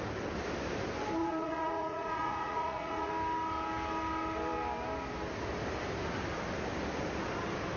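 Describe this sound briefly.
Loud steady rumbling noise of a train on the move.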